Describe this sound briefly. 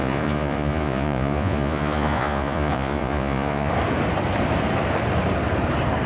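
A train's cars rolling past on the track: a steady rumble of steel wheels on rail with a constant rapid clicking and clatter.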